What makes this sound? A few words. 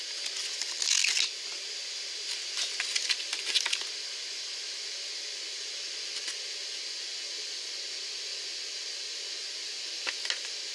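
paper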